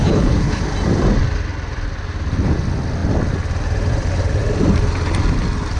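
Suzuki GD 110S single-cylinder motorcycle running steadily while riding along a dirt track, with a steady low rumble of engine, tyres and wind.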